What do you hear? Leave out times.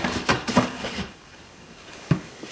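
Rustling and irregular knocking of boxes and bags of supplies being handled and moved.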